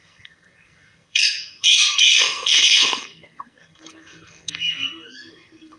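Black francolin (kala teetar) calling: a harsh, grating phrase of four loud notes over about two seconds, followed by a few faint chirps.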